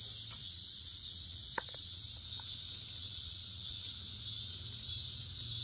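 Steady high-pitched insect drone with a low background hum, and one sharp click about one and a half seconds in.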